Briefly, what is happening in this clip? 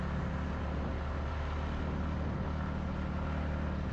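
Small motorcycle engine running under way, heard from the rider's seat.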